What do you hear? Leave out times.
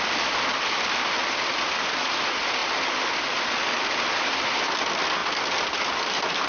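Heavy thunderstorm rain falling steadily.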